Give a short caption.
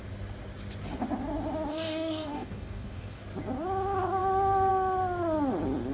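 Cornered kitten yowling defensively in three drawn-out calls.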